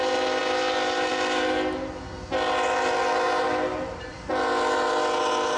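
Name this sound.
train horn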